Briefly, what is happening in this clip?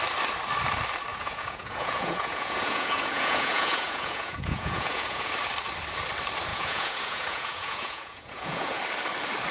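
Wind buffeting the phone's microphone and skis hissing over groomed snow on a downhill run, in uneven gusts, with a steady high whine underneath.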